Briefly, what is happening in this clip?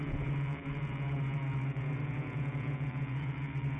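Small electric motors of a remote-controlled model running very close to the microphone.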